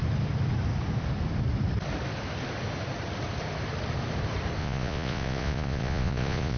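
Wind on the microphone: a steady low rumble with a hiss above it, with no distinct events. The sound changes abruptly about two seconds in, as at a cut between shots.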